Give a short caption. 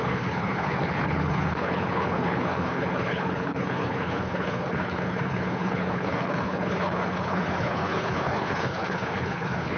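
KiHa 40 diesel railcar running.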